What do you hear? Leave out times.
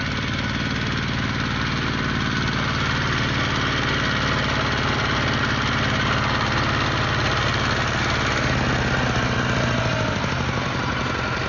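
Single-cylinder diesel engine of a two-wheel walking tractor chugging under load as it hauls a trailer of rice sacks.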